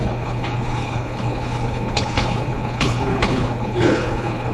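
Several short, sharp metallic clanks of dumbbells and weight plates over a steady low hum.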